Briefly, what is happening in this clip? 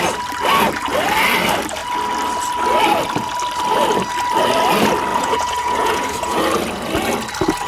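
Electric motor and geartrain of an Axial SCX10 II RC crawler whining as it drives through mud and stream water, its pitch wavering with the throttle.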